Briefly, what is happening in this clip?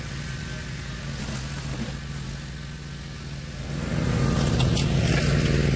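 Zero-turn riding mower's engine running steadily.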